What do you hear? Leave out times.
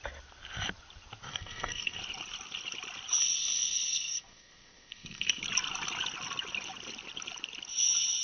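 Scuba diver breathing underwater through a regulator.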